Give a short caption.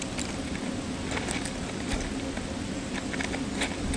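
A European starling pecking at sunflower seed in snow close to the microphone: irregular sharp taps and clicks of its bill on seed husks.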